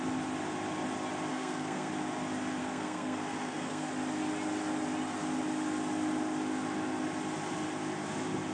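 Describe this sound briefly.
Motorboat engine running steadily at speed while towing a tube, with wind and rushing water over the wake.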